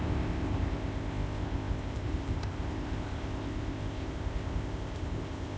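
A steady low mechanical hum under a constant rushing noise.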